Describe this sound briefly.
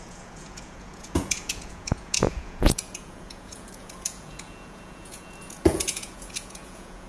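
Irregular clicks, scrapes and small metallic clinks of hand work on coaxial cable: a utility knife cutting and scraping the LMR300 cable's jacket, and small N-connector metal parts being handled against the cable end.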